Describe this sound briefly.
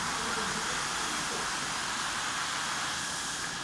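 Hanta Systems AMP-02 automatic carpet-washing machine running: a steady hiss of water jets spraying from its nozzles onto the rug over machine noise, the hiss swelling and easing a few times.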